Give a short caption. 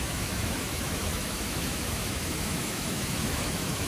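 Tall waterfall plunging into a rocky pool: a steady, even rush of falling water.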